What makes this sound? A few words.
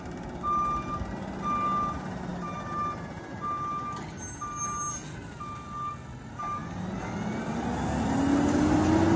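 garbage truck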